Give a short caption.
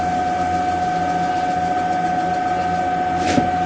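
Wood lathe running steadily at slow speed, a constant high whine, while a paper towel rubs abrasive paste off the spinning bowl.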